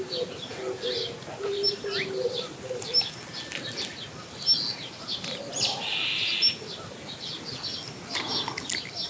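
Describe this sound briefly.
Birds calling and chirping.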